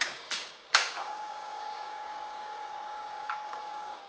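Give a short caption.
A run of sharp clicks as the ignition key and switches of a 2013 Kawasaki Vulcan Vaquero 1700 are worked.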